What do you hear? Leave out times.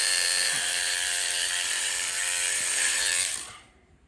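Electric dreadlocks machine running steadily as it locks natural hair, a buzz with a strong high hiss.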